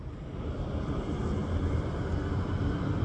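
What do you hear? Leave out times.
City transit bus engines on a downtown street.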